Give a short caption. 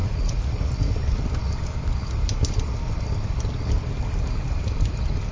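Layered ambience: a steady low rumble of the watermill's water and turning wheel, sparse crackles and pops from a wood hearth fire, and crickets chirping in an even rhythm with a continuous high trill.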